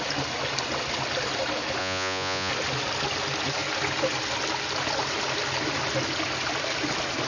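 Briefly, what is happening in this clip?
Shallow stream of clear water flowing and trickling over stones, a steady rushing splash.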